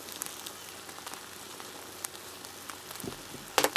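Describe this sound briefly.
Wood fire burning in the firebox of a wood-fired pottery kiln: a steady rush with sharp pops and crackles.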